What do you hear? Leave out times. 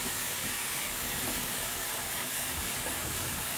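Crushed ice rushing through a hose into a fishing boat's ice hold: a continuous hiss.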